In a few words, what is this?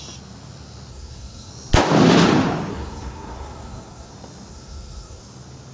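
rifle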